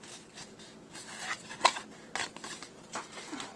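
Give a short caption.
Paper scratch-off lottery tickets being handled: scattered rustling and crinkling.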